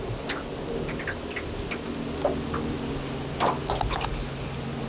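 Fishing reel being cranked as a lure is retrieved: scattered light clicks and ticks at an uneven pace, with a louder cluster of clicks about three and a half to four seconds in, over a faint low steady hum.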